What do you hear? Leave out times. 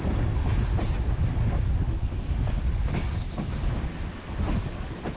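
Rumble and clatter of a passenger train's wheels running on the rails.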